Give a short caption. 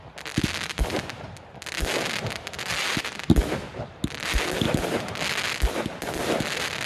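Aerial fireworks shells bursting one after another, each bang trailing off in an echo.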